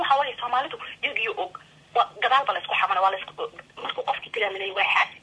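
A person talking over a telephone line, the voice thin and narrow, with the top end cut away.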